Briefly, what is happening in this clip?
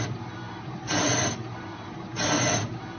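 Tormach 8L CNC lathe single-point threading 1018 steel dry.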